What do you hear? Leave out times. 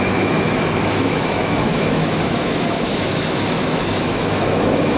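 200 series Shinkansen pulling out of the platform, its cars rolling past with a steady running rumble and hiss.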